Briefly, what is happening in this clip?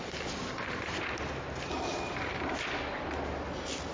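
Loose sheets of paper rustling and crackling as they are handled and leafed through, in a string of short crinkles over a low steady hum.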